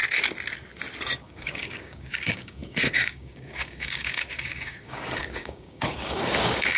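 Sticks and kindling being handled at a small campfire that won't catch: scattered sharp snaps and cracks with bouts of rustling, the longest rustle near the end.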